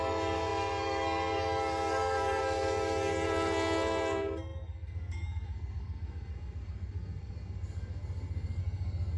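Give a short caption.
Air horn of a Norfolk Southern GE diesel locomotive sounding long, long, short, long blasts: the grade-crossing signal.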